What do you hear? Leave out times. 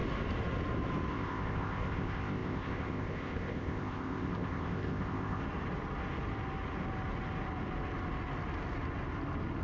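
Cozy Mark IV pusher canard airplane landing and rolling out on the runway: steady engine, propeller and air-rush noise at an outside-mounted camera.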